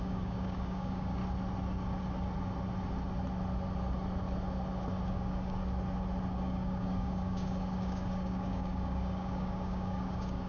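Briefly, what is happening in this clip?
Cabin noise of a CRJ700 regional jet taxiing, its rear-mounted turbofans at idle: a steady drone with a strong low hum and rumble underneath.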